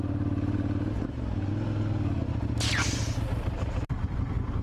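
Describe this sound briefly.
Ducati Monster 796's air-cooled L-twin engine running steadily at low revs.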